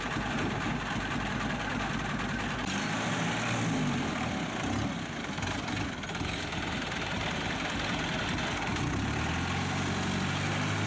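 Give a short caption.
Kubota combine harvester's diesel engine running under load.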